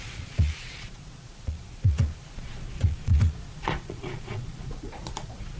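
Computer keyboard and mouse clicks, about eight separate irregular taps, several with a dull thump.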